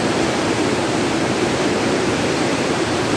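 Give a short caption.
A muddy river in full flood rushing through rapids: a steady, unbroken rush of turbulent water.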